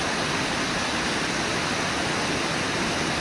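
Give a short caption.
A waterfall rushing steadily: an even, unbroken wash of falling water with nothing else standing out.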